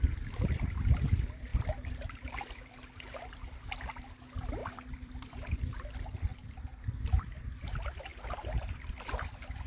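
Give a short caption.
Small waves lapping and splashing against a rocky lake shore, with wind buffeting the microphone in gusts.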